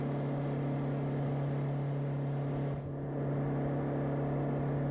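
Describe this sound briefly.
A Van's RV-7A's piston engine and propeller droning steadily, heard from inside the cockpit in flight.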